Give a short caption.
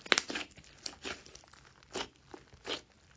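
A large mass of glossy slime being kneaded and squeezed by hand, crackling and clicking in quick bunches with a couple of quieter lulls.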